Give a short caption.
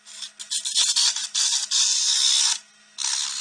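A point tool scraping into a wood-and-resin blank spinning on a Grizzly wood lathe, cutting out its centre: a loud hissing scrape in many short strokes with brief pauses between, over the lathe's faint steady hum.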